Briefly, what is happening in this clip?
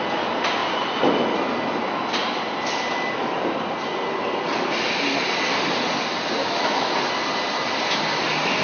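Truck-cab factory line noise.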